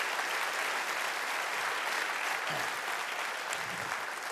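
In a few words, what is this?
audience applause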